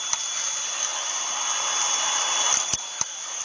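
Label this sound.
vehicle interior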